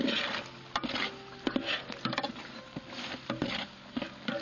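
A metal ladle stirring thick tomato-and-spice masala in a large metal cooking pot: wet, squelching stirring with a sharp knock of the ladle against the pot every second or so.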